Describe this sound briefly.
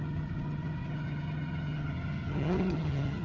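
Porsche 992 GT3's 4.0-litre flat-six idling through a Fi Exhaust valvetronic cat-back.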